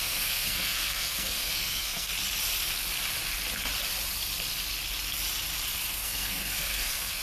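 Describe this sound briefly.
Chicken strips, onion and bell pepper frying in sunflower oil in a wok over high heat: a steady sizzle while a slotted spoon stirs and turns them, with a few faint scrapes.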